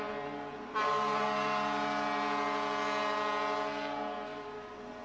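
Cruise ship Imperial Majesty's horn sounding one long, steady blast of several tones together, like a chord. It swells louder about half a second in and tapers off near the end.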